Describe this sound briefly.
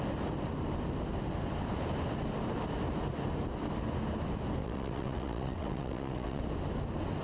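2002 Formula 292 Fastech powerboat running at speed: a steady engine drone under heavy wind rush on the microphone and water rushing past the hull.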